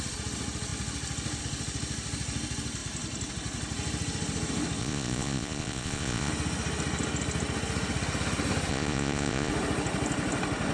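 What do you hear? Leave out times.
Small petrol engine of a 7¼-inch gauge 0-6-0 petrol locomotive running steadily as the loco moves along the track.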